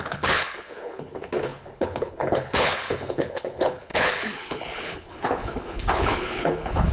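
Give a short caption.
Ridgid 15-gauge pneumatic finish nailer firing repeatedly as crown molding is nailed up, among knocks and clatter from handling the trim.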